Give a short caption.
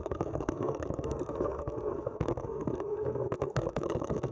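Motorcycle engine running steadily while being ridden, its note shifting a little as it speeds up and slows.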